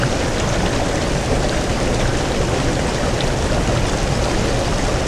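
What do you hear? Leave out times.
Steady rushing noise like running water.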